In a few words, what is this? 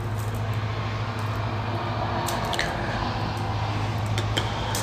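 hum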